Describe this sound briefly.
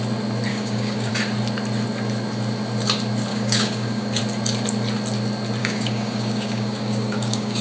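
A small Yorkshire terrier chewing carrot and apple pieces and nosing through a plastic ice cube tray: sparse, light clicks and crunches at irregular intervals, over a steady low hum.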